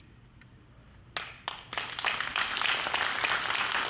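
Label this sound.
applause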